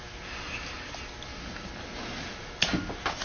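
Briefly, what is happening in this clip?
Carving knife with a modified Mora blade paring small shavings off a basswood figurine: a few short, crisp slicing cuts.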